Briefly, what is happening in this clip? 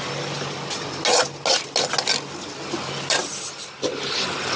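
Steel ladle clinking and scraping against an enamel plate and a steel pot while dishing up chicken karahi: scattered sharp clinks.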